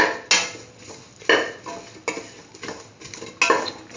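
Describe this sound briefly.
A spatula scraping and knocking against a pan in quick, irregular strokes while stirring chunks of ash gourd and tomato.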